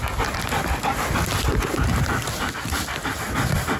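German Shepherd dog panting close by, with the soft scratching of a small hand cultivator raking through soil and needle litter.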